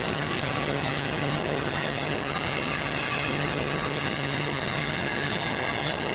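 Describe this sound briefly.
Intermodal freight train's flatcars, loaded with truck trailers and containers, rolling past with a steady rumble of wheels on rail. High-pitched wheel squeal wavers on and off above it.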